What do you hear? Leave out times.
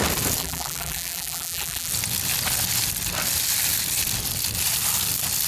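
Crinkling and rustling noise.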